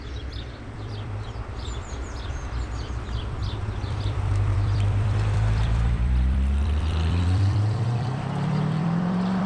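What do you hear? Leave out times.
Supercar engine running at a steady low note that grows louder.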